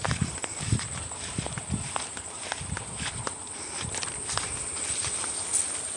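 Footsteps on vegetation-covered ground in a sugarcane field, with dry leaves and stalks crackling and brushing. The steps are strongest in the first two seconds and then grow fainter, over a steady high-pitched buzz.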